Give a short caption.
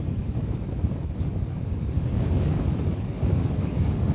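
Wind buffeting the microphone outdoors: a loud, low rumble that swells and eases with the gusts.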